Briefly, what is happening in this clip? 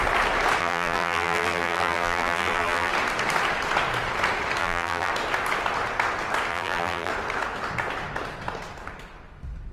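Audience applauding.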